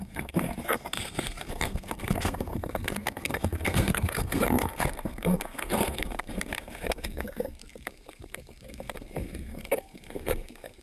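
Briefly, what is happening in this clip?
Underwater sound on a diver's camera.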